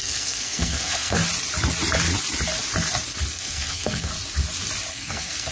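Diced onion sizzling in hot oil in a frying pan, with a plastic spoon stirring and knocking through it from about a second in.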